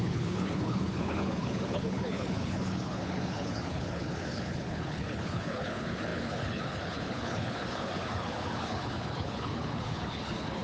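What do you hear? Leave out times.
Traffic on a wet city street.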